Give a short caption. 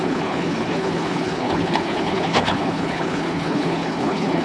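Steady whir and mains hum of running bench test equipment around a 1950s vacuum-tube frequency counter, with a constant low hum tone.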